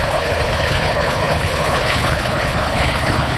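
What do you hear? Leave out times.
Semi trucks driving past one after another close by, their diesel engines and tyres making a loud, steady rumble.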